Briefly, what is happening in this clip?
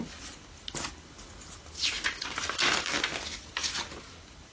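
Clear plastic bags of model-kit runners crinkling and rustling as hands handle them, in irregular bursts with a few sharp crackles.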